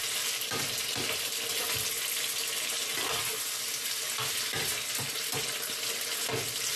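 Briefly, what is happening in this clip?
Sausage and ham sizzling steadily in a frying pan, with frequent sharp clicks and scrapes from a spatula stirring them against the pan.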